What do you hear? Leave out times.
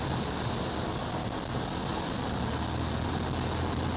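Cessna 172SP's four-cylinder Lycoming engine and propeller droning, heard from inside the cabin.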